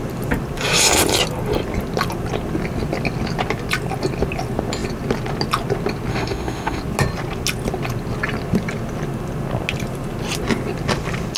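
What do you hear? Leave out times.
Close-miked wet chewing of soft creamy pasta noodles, with many small mouth clicks and light taps of chopsticks against a ceramic bowl.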